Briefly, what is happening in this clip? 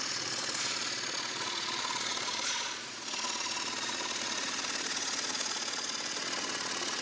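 Wood-turning lathe running steadily, a low motor hum under a loud, continuous hissing scrape of a tool cutting the spinning wood.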